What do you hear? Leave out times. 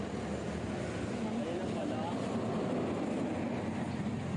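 Highway traffic: a large motor vehicle passing close by.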